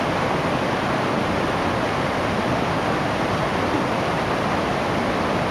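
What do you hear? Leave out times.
Rocky brook rushing over rapids and a small waterfall: a loud, steady rush of water with no change.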